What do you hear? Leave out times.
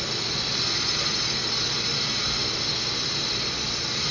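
A steady high-pitched whine over a faint hiss.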